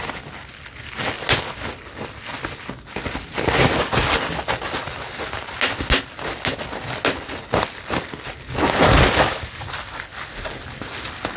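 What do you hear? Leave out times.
Plastic bubble wrap being popped by hand: sharp, irregularly spaced pops amid plastic crinkling.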